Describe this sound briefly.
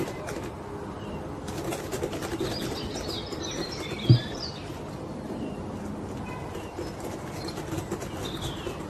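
Small plastic hand whisk beating thick, creamy cheesecake filling in a glass bowl.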